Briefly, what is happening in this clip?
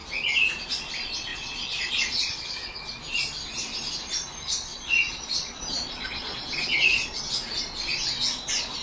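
Several pet birds chirping and calling in many short, overlapping notes, with a thin steady high tone underneath for most of the time.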